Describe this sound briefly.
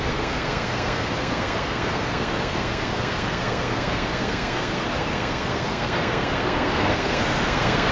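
Grundig S350DL shortwave receiver's AM static on the 11-metre CB band, a steady loud hiss of atmospheric noise (QRN) with no voice between CB transmissions.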